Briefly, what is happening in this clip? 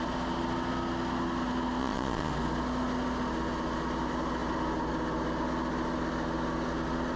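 Wood-Mizer LT40 portable bandsaw mill running steadily under power, its band blade cutting a board off a log.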